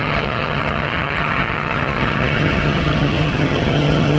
Sound effects > Vehicles
Cars drive past on a road.